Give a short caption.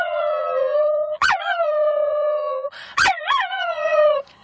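A schnauzer howling, mixed with a person howling along.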